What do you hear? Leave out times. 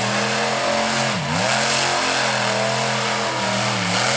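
Samson monster truck's engine running at high revs as the truck spins in the dirt.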